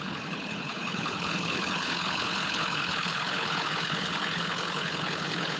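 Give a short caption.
1997 Ford F-350's 7.3-litre Power Stroke turbo-diesel V8 idling steadily.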